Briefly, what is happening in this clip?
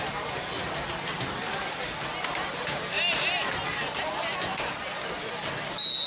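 Spectators chatting in the bleachers at a football game, with a steady high-pitched whine underneath.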